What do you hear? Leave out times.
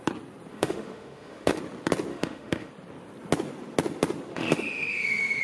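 Celtic Fireworks 'Bring It On' 65-shot firework barrage cake firing.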